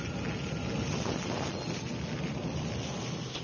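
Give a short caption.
Electric multiple-unit commuter train rolling slowly past along the platform: steady rolling and running noise.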